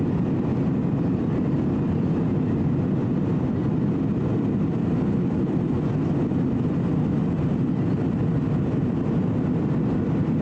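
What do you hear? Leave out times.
Steady cabin noise inside an Airbus A320-200 in flight: a constant low drone from the engines and the air rushing past the fuselage.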